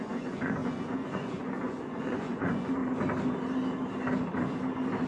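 Fireworks going off in a continuous rumble of booms and crackles, with sharper reports about once a second. A steady low hum runs underneath.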